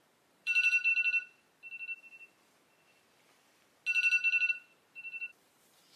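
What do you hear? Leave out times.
iPhone alarm going off.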